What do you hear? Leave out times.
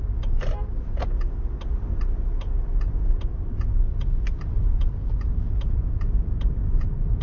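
A car driving in city traffic: a steady low rumble of road and engine noise.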